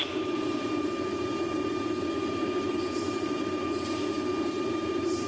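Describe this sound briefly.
Cabin noise from the boom operator's station of an aerial-refuelling tanker in flight: a steady drone with a constant thin whine, played back from an old video recording through loudspeakers.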